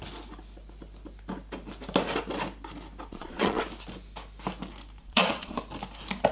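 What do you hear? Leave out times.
A kitchen knife clicking and scraping against a taped cardboard box as the packing tape along its seam is slit.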